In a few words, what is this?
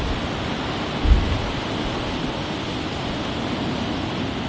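rain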